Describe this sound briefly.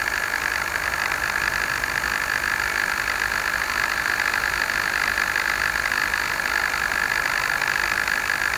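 Steady hiss with a constant high whine that never changes: electrical noise picked up by the downed Bixler 2's onboard camera while it lies still.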